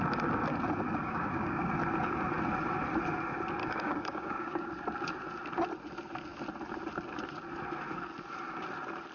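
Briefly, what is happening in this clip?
Mountain-bike ride noise picked up by a bike-mounted action camera: steady wind rush and knobby-tyre rumble on a dirt trail, with frequent small rattles and knocks from rough ground.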